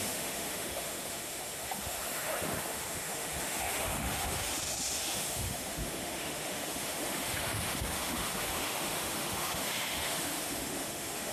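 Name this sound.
ocean surf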